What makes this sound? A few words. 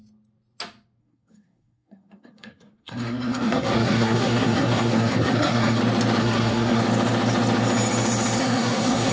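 bandsaw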